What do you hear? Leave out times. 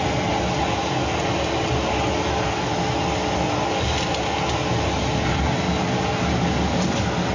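Rowenta vacuum cleaner running steadily with a constant whine, its wand nozzle drawn over a wooden parquet floor.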